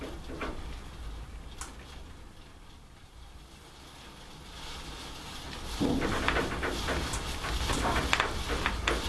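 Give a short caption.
Steady rain with scattered sharp drips and splats from water running off a corrugated roof edge.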